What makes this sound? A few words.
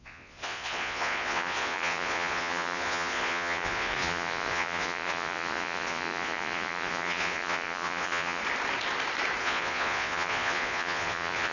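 audience applause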